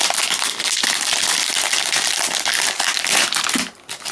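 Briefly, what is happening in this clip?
Plastic packaging bags rustling and crinkling as hands work a small plastic tackle box out of them.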